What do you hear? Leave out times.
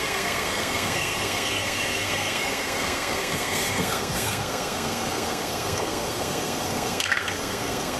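Miyano BNA-42SY CNC turning centre machining a part.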